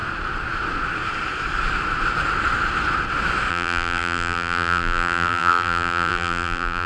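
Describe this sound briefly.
Skis sliding over packed, groomed snow, a steady hiss and scrape, mixed with wind rushing over the camera microphone.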